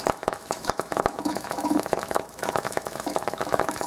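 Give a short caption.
Rapid, irregular crackling and popping where a lighter flame meets a thin stream of alkaline ionized (Kangen, 9.5 pH) water, over water running into the sink. The demonstrator puts the pops down to dissolved hydrogen gas igniting.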